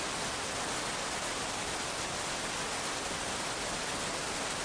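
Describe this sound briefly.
Waterfall on a mountain creek in flood, swollen by days of heavy rain: a steady, loud roaring of falling water with no let-up.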